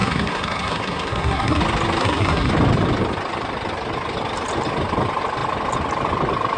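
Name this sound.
truck engine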